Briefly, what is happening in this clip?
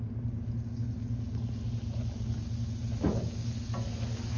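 A fork whisking and clinking against a glass bowl of egg-and-cream batter.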